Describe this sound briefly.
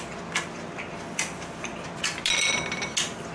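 Eating utensils clicking against dishes in scattered single knocks.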